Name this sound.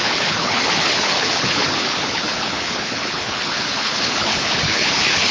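ocean waves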